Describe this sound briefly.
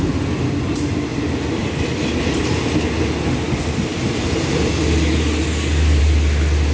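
Diesel-electric locomotive GEA 4525 and its passenger coaches rolling slowly into the station, pulling in to stop. The locomotive's engine runs as it comes past.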